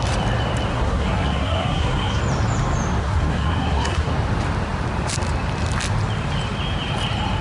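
Outdoor ambience at a wooded lot: a steady low rumble of wind on the microphone, with faint high-pitched bird calls from the trees, each held for about a second, and a couple of sharp clicks a little after halfway.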